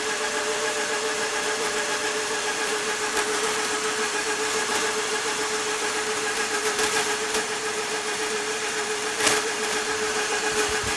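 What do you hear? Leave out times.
Metal lathe running and taking a turning cut along a steel drill-rod shaft.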